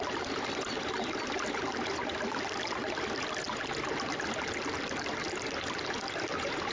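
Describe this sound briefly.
A small stream rushing and splashing between boulders.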